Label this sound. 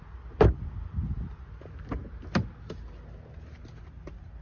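car door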